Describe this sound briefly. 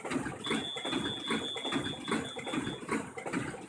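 Automatic soft loop and patch handle bag making machine running.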